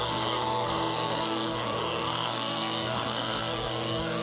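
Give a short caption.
Electric dog grooming clippers running with a steady hum as they are worked through a cocker spaniel's coat.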